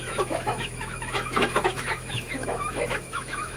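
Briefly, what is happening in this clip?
A flock of young desi (native) chickens clucking continually, many short overlapping calls from birds all around.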